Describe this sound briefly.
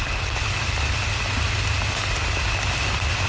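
Steady rain falling on a tarp shelter and the wet forest floor, with scattered sharper drips among the even patter.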